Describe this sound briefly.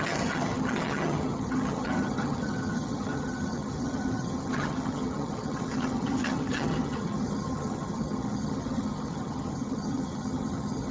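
Diesel engine of a Komatsu amphibious long-arm excavator running steadily under working load.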